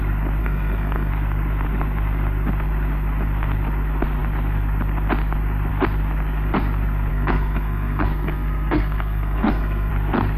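Hiss and hum of an early sound-film track. From about three and a half seconds in come sharp, evenly spaced strikes, about three every two seconds and growing louder: the rowing beat of a royal barge procession.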